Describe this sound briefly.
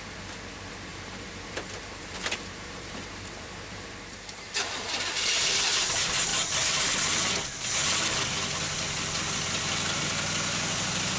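Chevy 350 small-block V8 cold-starting after sitting about eight months.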